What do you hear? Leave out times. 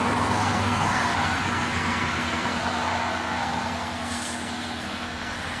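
A road vehicle passes by.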